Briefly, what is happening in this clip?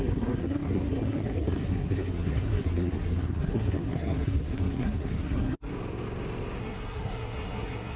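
Yamaha Super Ténéré parallel-twin motorcycle riding on a dirt road, its engine and road noise running steadily.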